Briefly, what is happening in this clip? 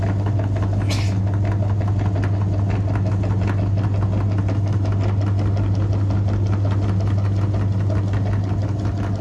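Meat grinder running steadily with a constant low motor hum, crunching bar soap through its perforated plate into crumbs.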